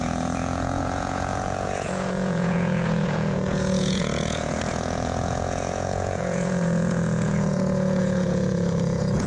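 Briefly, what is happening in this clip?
Minibike engine running hard as the bike is ridden, its pitch climbing and dropping again several times, with wind rushing over the microphone.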